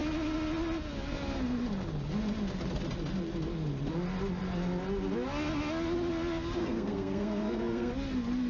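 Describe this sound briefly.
Suzuki two-wheel-drive rally car's engine at full stage pace. The revs climb and drop again and again through gear changes, with deeper dips where it slows and picks up again.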